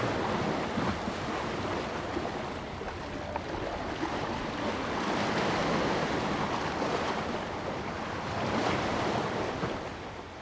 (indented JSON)
{
  "title": "六塊厝漁港, New Taipei City, Taiwan - Waves lapping the pier",
  "date": "2016-04-16 07:35:00",
  "description": "the waves, Small fishing pier, Waves lapping the pier\nZoom H2n MS+XY",
  "latitude": "25.24",
  "longitude": "121.45",
  "altitude": "3",
  "timezone": "Asia/Taipei"
}